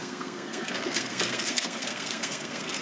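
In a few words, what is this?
barrier machine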